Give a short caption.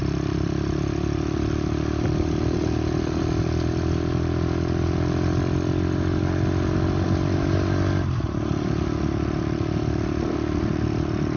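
Small dirt bike's engine running while riding.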